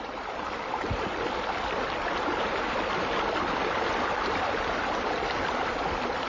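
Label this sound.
waterfall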